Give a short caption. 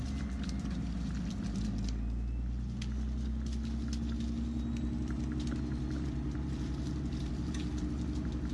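Boat motor running steadily underway.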